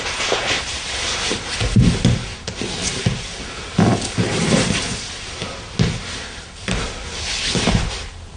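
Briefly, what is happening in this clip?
Irregular thumps, scrapes and taps of a dancer's body and his lead-coated gloves and shoes moving on the floor.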